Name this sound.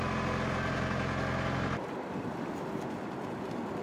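outboard motor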